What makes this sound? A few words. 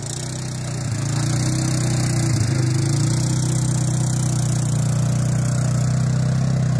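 ATV engine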